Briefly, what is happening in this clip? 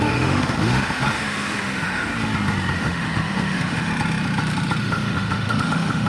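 Trials motorcycle engine revving up and falling back in short throttle bursts, again and again, as it is ridden slowly over rocks and roots. In between it drops back near idle.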